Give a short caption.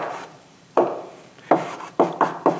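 Chalk writing on a blackboard.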